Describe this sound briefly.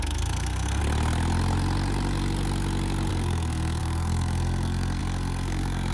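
Mahindra Yuvo tractor's diesel engine working hard under heavy load, straining to pull a loaded trailer out of soft sand.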